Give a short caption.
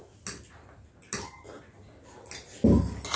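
Forks clinking and scraping on ceramic plates as people eat noodles, in scattered short clicks.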